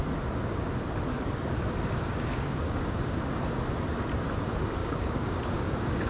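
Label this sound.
waterfall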